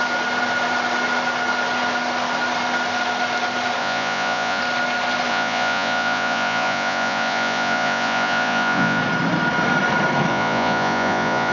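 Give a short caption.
3000-litre vacuum mixer homogenizer running: a steady motor whir with several constant whining tones over a rushing noise, as the anchor agitator and bottom rotor-stator homogenizer churn liquid in the tank.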